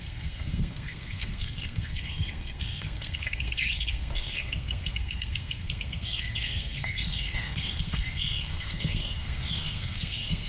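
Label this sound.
bird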